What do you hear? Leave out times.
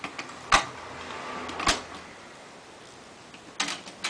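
Mechanical clicks and clacks of a Technics RS-TR355 double cassette deck being handled: a button press and the cassette door opening, a cassette taken out and another pushed in, the door snapped shut.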